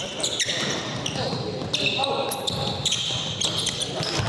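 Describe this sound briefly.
Live sound of a basketball game in a gym: a basketball bouncing on the hardwood as it is dribbled, under indistinct shouting and talk from players and spectators.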